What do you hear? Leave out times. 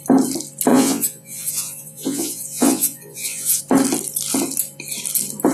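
Fingers kneading a wet mix of ground flaxseed and sesame powder in a bowl.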